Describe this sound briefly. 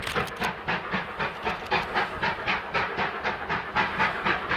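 South African Railways steam locomotive working hard, its exhaust beating in a fast, even rhythm of chuffs with steam hiss, growing steadily louder.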